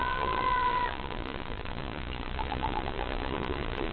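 Racing pigeons in a loft making soft low calls, with a steady high-pitched tone held through about the first second.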